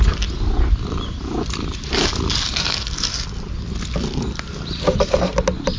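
A hand stroking a cat's fur close to the camera: irregular brushing and rustling, with bumps from the camera being handled.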